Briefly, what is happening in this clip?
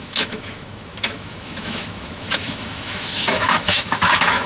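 Hand-handling sounds at a metal lathe: scattered clicks, knocks and clinks of metal tools and parts.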